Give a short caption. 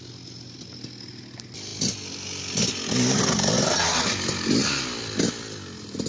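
Dirt bike engines revving up and down as riders accelerate across the field, the pitch rising and falling again and again with throttle blips and gear changes.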